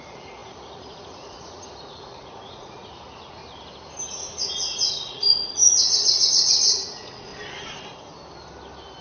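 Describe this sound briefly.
Birds calling outdoors: many short, high chirps repeated throughout.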